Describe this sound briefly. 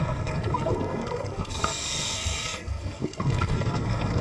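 Scuba diver breathing through a demand regulator underwater.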